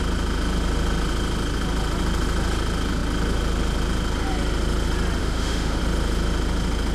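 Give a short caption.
Alexander Dennis Dart single-deck bus's diesel engine idling steadily with the bus standing still, heard from inside the saloon as a low rumble with a thin steady high whine over it.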